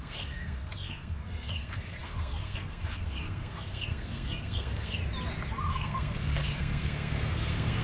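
Chicks peeping: a steady run of short, high, falling peeps, about two or three a second.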